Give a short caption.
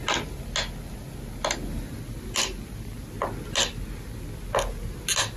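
Push buttons on a handheld six-axis MPG pendant with an LCD being pressed.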